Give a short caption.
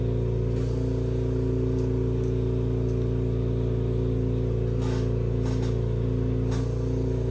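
A Smith Little Torch micro torch flame burning steadily with a constant hiss and hum while it heats a brass saxophone key guard for silver soldering.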